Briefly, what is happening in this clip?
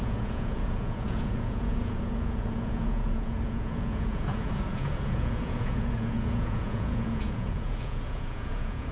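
City bus engine and drivetrain heard from the rear seat inside the cabin: a steady low rumble.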